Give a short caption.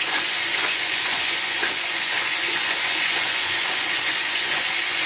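Sliced lamb liver frying in a hot stainless-steel pan: a steady sizzle with small crackles and spatters, the freshly washed liver giving off water as it cooks.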